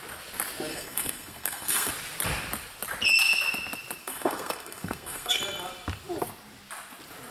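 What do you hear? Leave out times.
Table-tennis balls clicking on tables and bats from the games at the surrounding tables, scattered and irregular, echoing in a sports hall. A few short high-pitched squeaks and background voices are mixed in.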